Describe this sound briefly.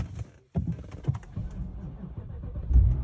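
A few key clicks and rattles.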